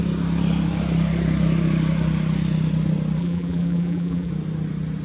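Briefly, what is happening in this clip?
A motor vehicle passing some way off.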